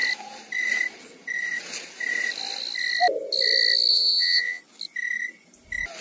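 Night insect chorus of crickets: a steady high trill with a short chirp repeating regularly about every three-quarters of a second.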